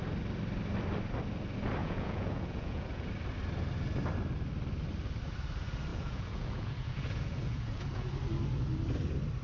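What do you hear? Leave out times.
Motorcycle engine running under way.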